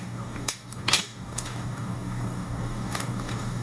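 Clear sticky tape pulled off a desk dispenser and torn, heard as a few short rasps in the first second or so and one more about three seconds in, over a steady low hum.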